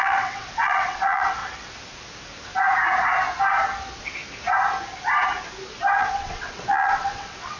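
A dog barking: about nine short, high-pitched barks in uneven groups of one to three.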